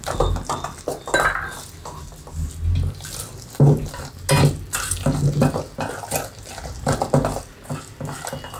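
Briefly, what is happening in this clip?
Wire whisk beating thick gram-flour batter in a stainless steel bowl, its wires knocking and scraping against the metal in irregular strokes.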